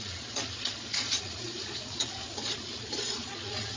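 Chopped onions, tomatoes and green chillies sizzling in oil in a metal kadai while a metal spoon stirs them, with several sharp clinks of the spoon against the pan in the first half and softer scraping after.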